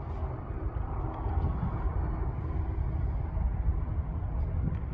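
CN diesel freight locomotive approaching, its engine rumbling low and steady and slowly growing louder.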